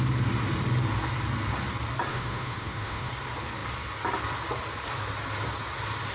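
Chopped cabbage, capsicum and paneer frying with a steady sizzle on high flame while a wooden spatula stirs them in a non-stick pan, with a few light knocks of the spatula against the pan.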